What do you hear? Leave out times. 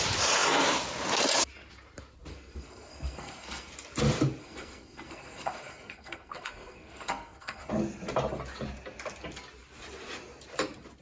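Knocks, clunks and rattles of an industrial sewing machine table and its Juki machine head being moved and fitted together.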